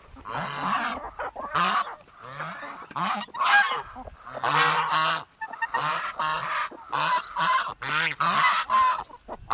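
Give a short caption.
Domestic geese honking repeatedly, call after call with only short gaps.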